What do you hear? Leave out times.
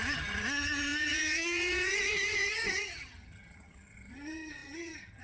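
Small nitro engine of an OFNA LX-1 1/8-scale RC buggy revving up and down while driving in snow.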